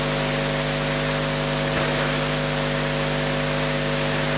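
Steady electrical mains hum from the sound system, several unchanging tones over a faint hiss.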